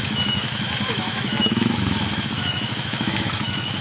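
Trail motorcycle engine running steadily at idle, with a short high chirp repeating at a steady pace over it.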